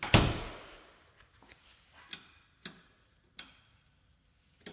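A single loud thud with a short ringing tail about half a second in, then a few sharp, unevenly spaced clicks of footsteps on a hard floor.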